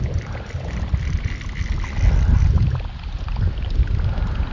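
Wind buffeting the microphone: an uneven, gusting low rumble with a faint hiss above it, loudest a little after the middle.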